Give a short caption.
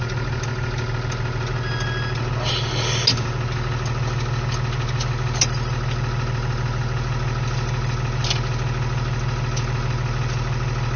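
A 1984 Bedford 10-ton truck's six-cylinder diesel engine running steadily, heard from inside the cab.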